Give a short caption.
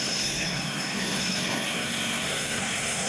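Cessna Caravan jump plane's turboprop engine running steadily on the ground: an even hum with a steady high turbine whine over it.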